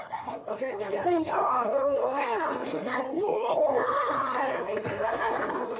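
Excited chatter of several young girls talking and calling out over one another, amplified through stage microphones.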